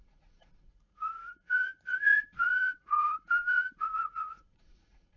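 A man whistling a short tune of about nine notes, each slightly wavering in pitch.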